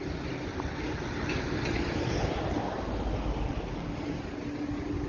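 Road traffic noise: a vehicle going by, its rumble swelling to a peak around the middle and easing off towards the end.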